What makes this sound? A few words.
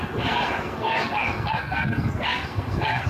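dog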